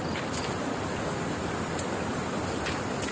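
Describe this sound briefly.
Insects chirping faintly in a high, evenly pulsed trill over a steady low hiss, with scattered small clicks and rustles.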